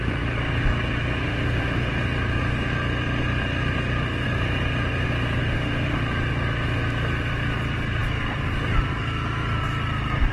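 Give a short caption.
Suzuki KingQuad 750 ATV's single-cylinder engine running steadily under way on a dirt trail, its pitch rising and falling a little with the throttle, with occasional sharp knocks from the machine going over bumps.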